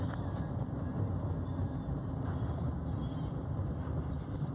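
Steady road noise inside a vehicle's cab while driving on a gravel road: engine and tyres on the gravel.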